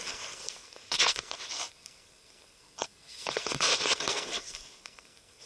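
Woven jute shopping bag rustling and crackling as it is handled with a cat inside, in two bursts with a few sharp clicks, the second burst longer.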